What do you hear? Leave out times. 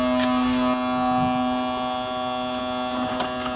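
A steady hum with a stack of overtones, unchanging in pitch.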